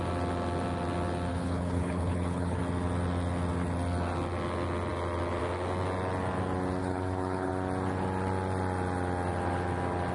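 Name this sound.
paramotor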